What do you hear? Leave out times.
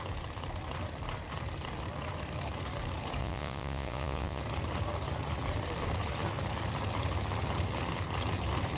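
Drag race car engines.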